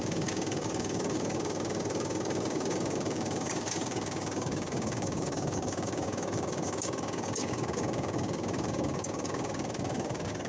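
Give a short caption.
Mahindra Sarpanch 585 DI tractor's diesel engine running as it pulls a cultivator through the field.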